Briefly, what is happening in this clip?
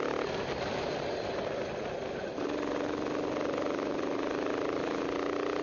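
Onboard racing kart engine running hard.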